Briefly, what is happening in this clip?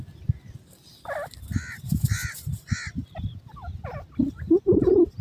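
Grey francolins (teetar) calling: two runs of four or five short, evenly spaced arched notes.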